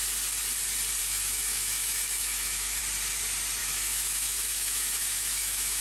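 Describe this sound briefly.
Raw chicken strips sizzling in oil on a hot ridged grill pan, a steady hiss that carries on as more pieces are laid onto the pan.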